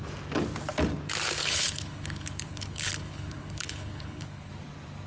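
Plastic ice-pop wrappers crinkling as a hand rummages through a chest freezer and picks one out, after a couple of sharp knocks against the freezer. A steady low hum runs underneath.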